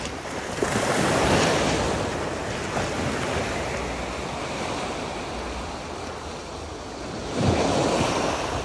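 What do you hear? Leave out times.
Small sea waves breaking and washing up on a pebble beach.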